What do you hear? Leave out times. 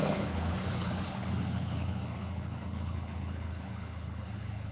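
Straight-piped Scania 144L 460 V8 diesel truck engine driving past under power.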